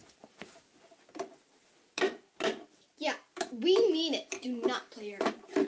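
Model horses being handled: a few sharp plastic knocks and clicks, with a child's wordless voice in the middle for about a second and a half.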